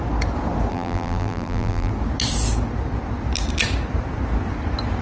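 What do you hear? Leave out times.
Ring-pull of an aluminium drink can being worked open by hand.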